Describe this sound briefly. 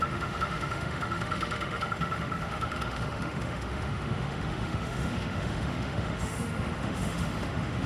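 A CC 201 diesel-electric locomotive passes close with its diesel engine running in a steady low hum.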